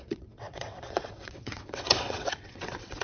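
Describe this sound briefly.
Cardboard Hot Wheels ID box being handled and opened by hand: irregular scraping and rustling swishes with sharp clicks of the card.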